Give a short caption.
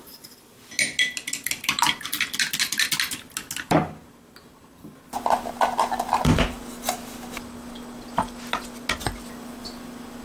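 Eggs cracked against a small glass gravy boat and dropped in, with a run of sharp taps and glass clinks, and a salt grinder turned over the eggs with a soft gritty hiss.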